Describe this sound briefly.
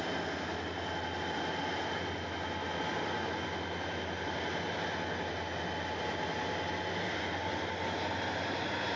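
Canadian National diesel freight locomotives passing at close range.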